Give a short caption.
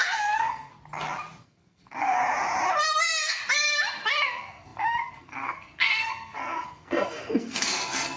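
Dogs barking and yipping.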